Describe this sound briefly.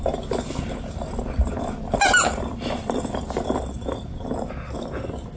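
Squeaky rubber toy ball being squeezed again and again, giving a string of short, irregular squeaks.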